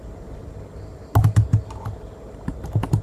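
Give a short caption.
Computer keyboard keystrokes.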